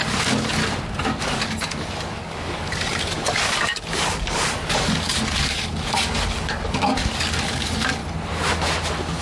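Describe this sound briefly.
Thin sheets of kyōgi (paper-thin wood veneer) being torn and split into strips by hand for kindling: a continuous run of small dry snaps, splintering and rustling.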